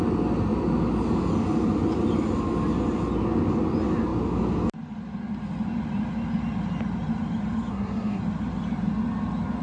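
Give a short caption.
JCB 3DX backhoe loader's diesel engine running steadily as it works the backhoe arm, digging and swinging soil into a tipper truck.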